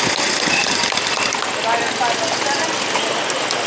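A horse's hoofbeats at a walk: a run of sharp clops about four a second, stopping about halfway through.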